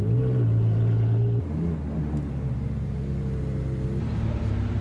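Ferrari 812 Competizione's 6.5-litre V12 running loud and steady at a high idle. After about a second and a half it settles to a lower, steady engine note.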